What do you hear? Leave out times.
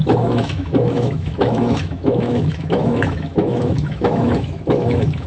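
Consul 16 kg top-load washing machine agitating a load of jeans in soapy water.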